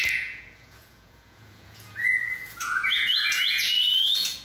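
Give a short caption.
Male white-rumped shama singing in a cage: a varied run of clear whistled phrases, up-and-down slurs and rapid trills, mixed with sharp clicks and short pauses. The bird is in full breeding condition ('on fire'), the state in which shamas sing hardest.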